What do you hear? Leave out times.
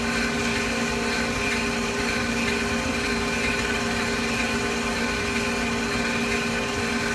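Film projector running: a steady mechanical whir with several fixed tones that does not change.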